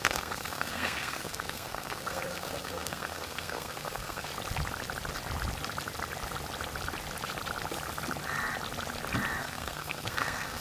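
Pot of fish curry boiling on a gas stove: a steady crackle of many small popping bubbles.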